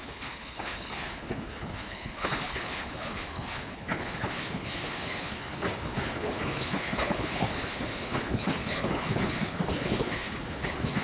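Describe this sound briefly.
South Western Railway passenger train running alongside the platform, rumbling, with its wheels squealing in several steady high tones and clicking over the rail joints and points.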